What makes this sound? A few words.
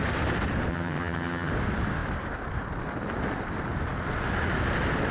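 wind noise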